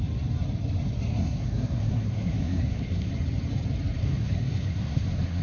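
Classic cars and a rat-rod pickup driving slowly past one after another, their engines giving a steady low rumble.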